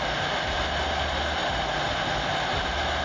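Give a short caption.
Electric heat gun running steadily: a constant rush of blown air at one even level.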